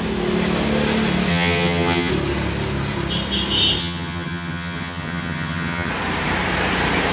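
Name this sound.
drill housing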